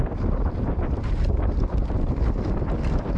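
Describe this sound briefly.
Wind rushing loudly over the microphone of a mountain bike rider's action camera during a fast descent of a dirt trail, mixed with tyre noise on dirt and frequent rattling clicks from the bike.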